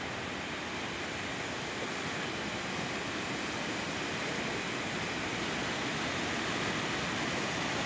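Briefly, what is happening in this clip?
Ocean surf breaking on a rocky shore.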